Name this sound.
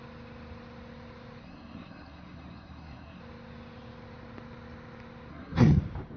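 gasoline explosion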